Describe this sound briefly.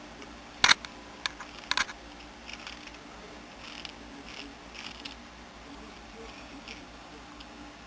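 A kitten biting and crunching a crunchy cheese curl.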